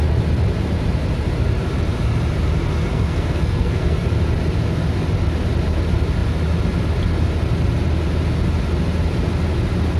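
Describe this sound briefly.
Steady low road rumble inside a moving car's cabin at highway speed: engine and tyre noise with no sudden events.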